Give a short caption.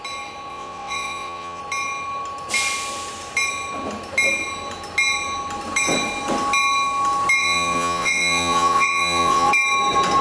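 Commuter train pulling into a station platform.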